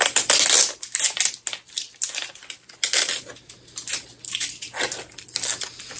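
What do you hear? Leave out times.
A DVD case and its printed sleeve being handled.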